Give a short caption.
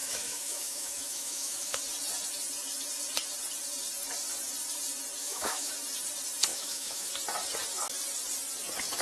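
Water running steadily with a hiss, with a faint steady hum beneath it and a few short sharp clicks.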